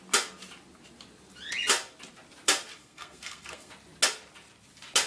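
A bull terrier and a puppy tussle over a tug toy on a wooden deck, giving about six sharp knocks at irregular intervals. There is one short, high, rising squeak just before one and a half seconds in.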